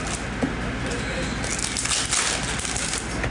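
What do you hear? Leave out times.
Glossy Topps Chrome baseball cards being sorted by hand and dealt onto stacks on a table.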